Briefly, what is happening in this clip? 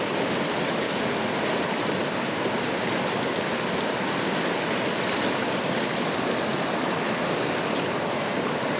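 Mountain river in spring flow rushing over boulders in whitewater rapids: a steady, even rush of water.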